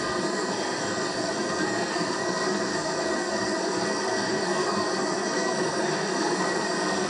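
A MAP gas blowtorch burning steadily, its open flame making a constant, even rushing hiss.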